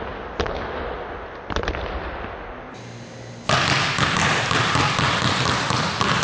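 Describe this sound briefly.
Two basketballs dribbled on a hardwood gym floor, each bounce echoing in the hall.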